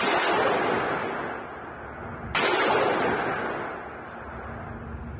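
Two rifle shots from an AR-15-style rifle, a little over two seconds apart, each a sharp crack followed by a long echo that dies away down an indoor shooting range.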